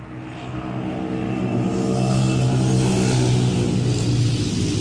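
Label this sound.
bus engine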